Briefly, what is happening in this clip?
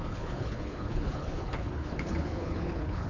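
Steady low rumble of airport terminal background noise while riding an escalator down.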